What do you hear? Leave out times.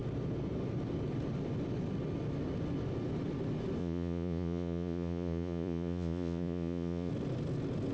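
Airliner cabin noise: the steady, loud rumble of jet engines and airflow heard from a window seat, with a faint steady high whine.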